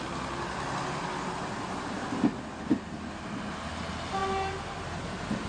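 British Rail Class 121 'bubble car' diesel railcars running past, their underfloor diesel engines droning, with two sharp clanks from the wheels about two and a half and three seconds in. A train horn gives a short single-note toot at about four and a half seconds.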